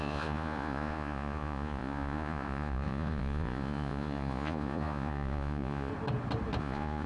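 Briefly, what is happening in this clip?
Car engine idling amid slow traffic, heard from inside the car's cabin: a steady low rumble.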